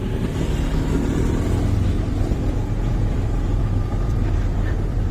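Engine and road noise from a motorbike riding in traffic close beside a bus: a steady low hum, getting louder about half a second in as more engine sound joins it.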